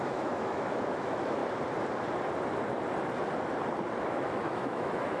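Fast, swirling river current rushing past an inflatable boat: a steady, unbroken rush of water.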